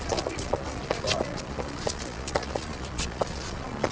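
Footsteps of heeled boots and hard shoes on stone flagstone paving: a run of irregular, sharp clicks from two people walking, over a steady low rumble.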